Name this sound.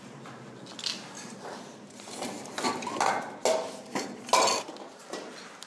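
clinking objects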